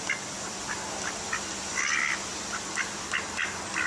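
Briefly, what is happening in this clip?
Mallard drake quacking.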